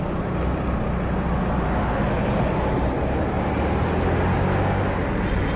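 Yamaha Mio i 125 scooter's single-cylinder four-stroke engine running while being ridden through traffic, under a steady, loud rush of road and wind noise.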